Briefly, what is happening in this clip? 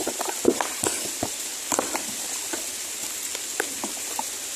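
Irregular rustling and sharp crackling clicks in bursts, as of leaves and twigs in a bird's nest being disturbed, heaviest in a few clusters with quieter stretches between.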